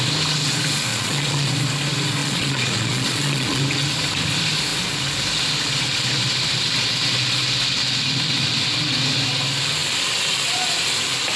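Mutton liver gravy sizzling and bubbling in an aluminium karahi on a gas stove, stirred with a wooden spatula that now and then scrapes and taps the pan. A low hum runs underneath and stops about nine and a half seconds in.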